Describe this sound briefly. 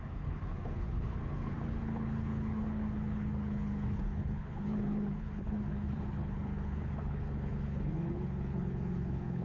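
Dodge Charger Daytona 392's 6.4-litre HEMI V8 droning at cruise, heard from inside the cabin over loud wind and road noise.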